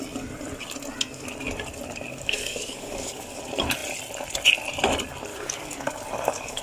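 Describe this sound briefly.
A spatula stirring minced beef with blended tomatoes and yogurt in a pot: wet stirring with irregular light knocks of the spatula against the pot.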